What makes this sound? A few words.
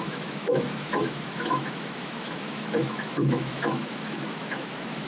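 boat knocks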